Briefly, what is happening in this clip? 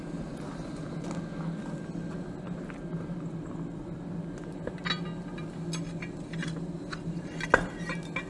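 Forge running with a steady low drone while a cast iron anvil heats in the flames.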